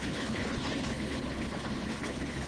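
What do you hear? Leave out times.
TYM compact tractor's diesel engine running steadily while pulling a steel land plane, whose blades scrape and drag loose gravel in a constant gritty rasp over the engine drone.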